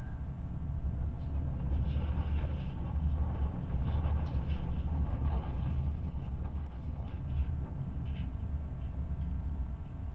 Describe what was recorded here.
Open air sculpture park in Antalge village. There is a large exposition of large metal sculptures and instaliations. Now you can visit and listen art. Multichanel recording using geophone, contact microphones and electromagnetic antenna Ether.